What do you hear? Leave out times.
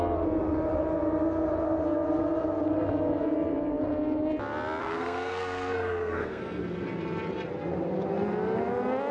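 Superbike racing engines at high revs, the pitch rising and falling again and again as the riders brake, shift gears and accelerate. At times several bikes are heard at once as a pack goes by.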